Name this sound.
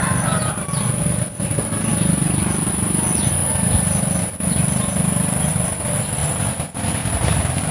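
rooster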